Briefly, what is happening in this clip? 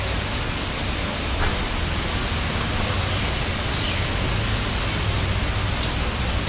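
Steady background noise: a broad hiss over a low rumble.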